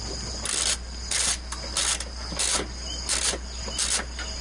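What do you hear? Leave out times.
A ratchet on long extensions backing out a 10 mm bolt: a few scattered knocks of the tool early on.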